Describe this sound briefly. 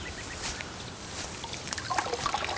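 Water quietly splashing and trickling in a bucket as a wet cloth is worked in it by hand.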